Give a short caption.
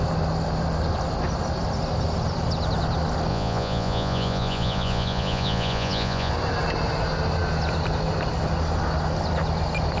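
Steady outdoor field ambience: insects droning at a high, even pitch over a low steady hum.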